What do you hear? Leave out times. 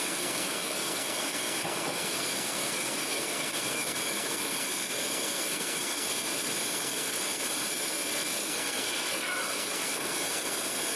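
Steady sizzling of battered chicken pieces deep-frying in several woks of hot oil, with the gas burners under them running.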